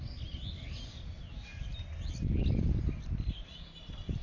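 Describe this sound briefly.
Many small birds chirping and twittering in short, overlapping high calls.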